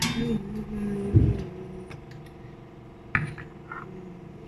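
Stainless-steel idli steamer being handled, its idli plate gripped with metal tongs: a few light metal clinks and knocks, the loudest a dull thump about one and a half seconds in.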